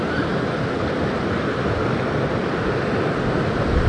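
Steady rush of wind and running creek water, with wind buffeting the microphone in low thumps about four seconds in.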